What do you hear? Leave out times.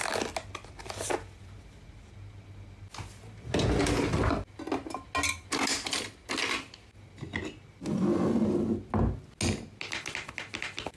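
Close-up handling of skincare products and packaging: a run of sharp clicks and taps from plastic and acrylic containers and short rustles.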